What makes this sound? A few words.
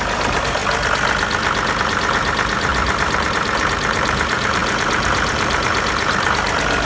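diesel engine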